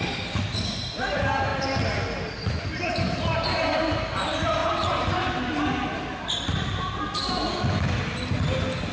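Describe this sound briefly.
Basketball game in a gym: a ball bouncing on the hardwood floor among players' and spectators' shouts and chatter, echoing in the large hall.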